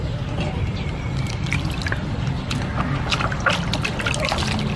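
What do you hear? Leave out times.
Hands splashing and rubbing vegetables in a stainless steel bowl of water, with irregular splashes, drips and trickles as pieces are lifted out, over a steady low hum.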